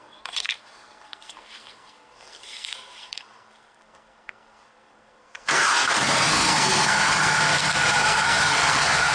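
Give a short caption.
A few faint clicks.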